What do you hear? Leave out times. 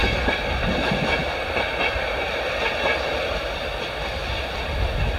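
LNER InterCity 225 electric express train running past at speed, its wheels clattering rapidly over rail joints and pointwork, with one louder knock part way through.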